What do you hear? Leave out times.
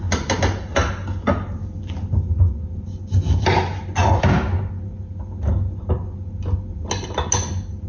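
Limes pressed in a yellow handheld lime squeezer over a small glass jar: irregular clicks and knocks as the press is worked and set down, with juice dripping into the jar.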